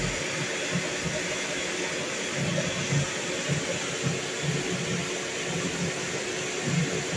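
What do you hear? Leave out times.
High-speed 3D printer running flat out on a Benchy: a steady airy rush from its cooling fans and large blower, over a steady hum and faint irregular low pulses from the fast-moving axes.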